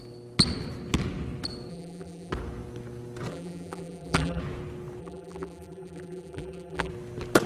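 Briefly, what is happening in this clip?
Basketball bouncing on a hardwood gym floor: irregular sharp thuds, each ringing on in the hall's echo.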